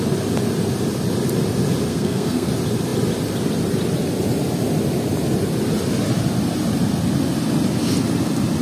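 A steady low rumbling noise at an even level, with a faint short tick about seven and a half seconds in.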